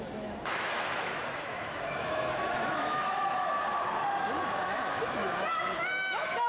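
Starting gun fires once about half a second in, echoing through an indoor track hall, then spectators cheer and yell loudly as the sprinters run, with high shrieking shouts near the end.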